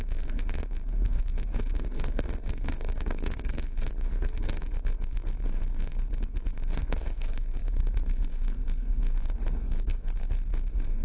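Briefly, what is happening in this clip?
Vehicle driving along a rough dirt track: a steady low rumble of engine, tyres and suspension, with frequent knocks and rattles from the bumps in the track. There is wind noise on the microphone.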